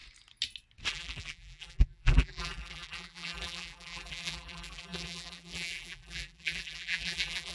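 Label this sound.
fabric rustling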